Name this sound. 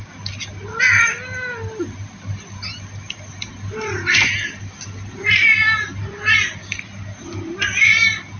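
kitten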